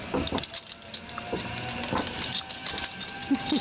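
Metal clicks and clinks of zipline hardware: carabiners and a pulley trolley being handled and clipped onto the steel cable, with a faint steady tone from about halfway.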